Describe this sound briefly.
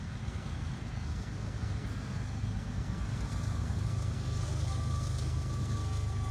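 Double-stack intermodal freight train rolling past, its steel wheels clattering steadily over the rail joints.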